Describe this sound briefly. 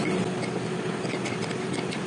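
Metal spoons clinking and scraping against a ceramic ramekin while a sauce is stirred.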